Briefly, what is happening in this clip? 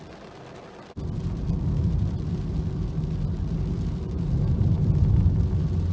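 Car driving on a wet road, heard from inside the cabin: a steady low rumble of engine and tyres.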